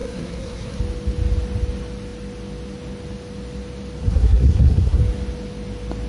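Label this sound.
modak mould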